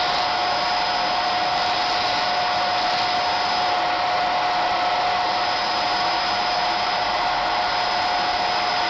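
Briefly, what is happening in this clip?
Small electric motor spinning a sanding disc, running at a steady pitch with a high whine over a hiss; the hiss grows rougher now and then.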